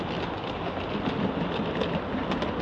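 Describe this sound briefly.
G scale model freight train rolling past on garden railway track.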